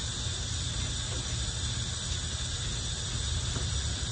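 Steady low hum and hiss of background noise, with a couple of faint light taps from the pump parts being handled.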